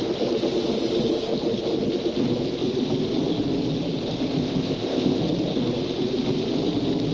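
Steady rushing, rumbling noise with no clear tones or beats.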